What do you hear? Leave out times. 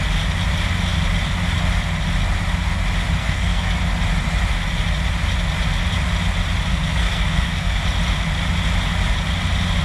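A car driving at road speed: a steady engine hum over continuous tyre and road noise.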